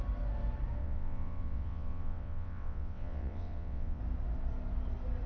École supérieure d'art d'Aix-en-Provence - yard walk
walk in the yard of Aix-en-Provence artschool, following a bird with no success
(PCM D50, PrimoEM172)